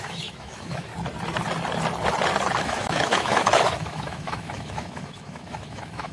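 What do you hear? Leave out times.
Plastic toy tractor and trailer rolling over paving stones, a dense clattering rattle of hard plastic wheels and loose toy tractors in the trailer. It comes in two stretches.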